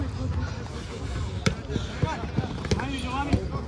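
Soccer ball being kicked and bouncing on artificial turf: a string of sharp thuds starting about one and a half seconds in, with players shouting in the background.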